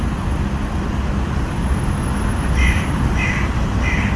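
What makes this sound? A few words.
bird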